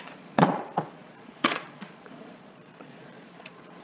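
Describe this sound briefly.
A handful of sharp knocks and clatters of hand tools and computer parts being handled on a wooden workbench: tin snips put down and hands working inside a steel desktop computer case.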